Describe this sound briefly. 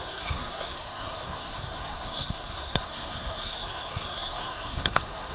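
Footsteps walking on a leaf-strewn forest dirt path.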